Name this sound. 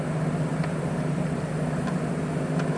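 metal rod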